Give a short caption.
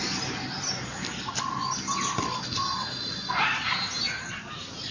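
Birds chirping and calling, short chirps and falling calls throughout.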